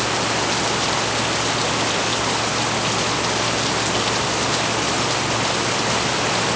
E Coll St, New Braunfels, TX, Verenigde Staten - thunder and trains in New Braunfels, Texas
thunder and trains in New Braunfels, Texas
Texas, United States of America, 10 July 2005